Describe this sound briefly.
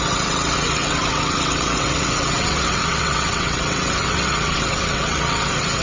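Petrol-engined abrasive rail cutter running steadily at full speed, its disc grinding through a steel rail.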